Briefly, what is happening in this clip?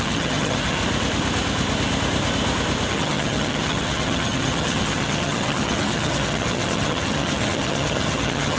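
Truck-mounted mobile rice mill running steadily, its engine driving the hulling machinery as paddy is milled.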